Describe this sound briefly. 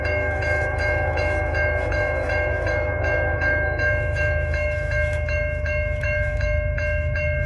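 Railway crossing bell ringing steadily at a level crossing.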